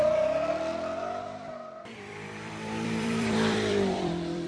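Burnout clips cut together: a car's tyres squealing with a steady high tone while its engine revs, then after about two seconds another engine revving up and holding with its wheels spinning.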